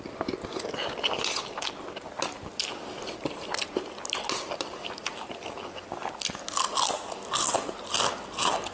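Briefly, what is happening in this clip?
Close-up eating sounds of chicken noodles: noodles being slurped in several short bursts, with wet chewing and crunchy bites in between.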